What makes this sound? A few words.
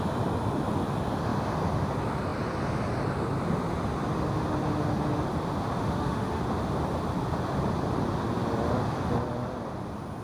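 rushing water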